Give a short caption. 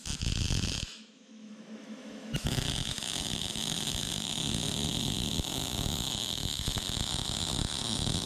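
MIG welding arc from a Vulcan OmniPro 220 laying a vertical-down bead.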